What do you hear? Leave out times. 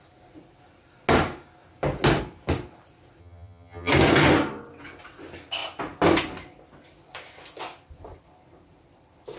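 Oven door, oven rack and a cast-iron skillet knocking and clanking as the skillet is lifted out of the oven and set down on a glass cooktop: a string of separate knocks.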